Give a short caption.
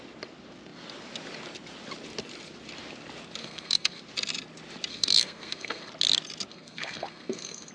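Irregular splashes, knocks and clicks of water and fishing gear around a kayak while a hooked trout is fought and reeled in close to the boat.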